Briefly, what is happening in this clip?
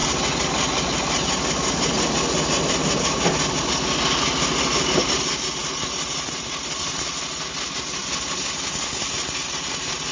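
Homemade bandsaw mill running steadily while its blade rips a long acacia board lengthwise.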